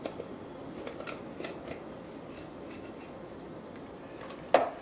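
Spice containers being handled: a scatter of light clicks and rustles, then one sharp click near the end.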